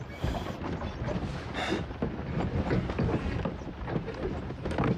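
Horse-drawn wooden cart moving along: irregular wooden creaks and knocks over a low rumble, with hooves clopping.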